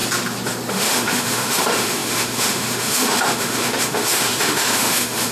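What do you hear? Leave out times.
Fabric carry bag rustling and scuffing in irregular bursts, with scattered soft knocks, as a folded Pack 'n Play play yard is pushed into it.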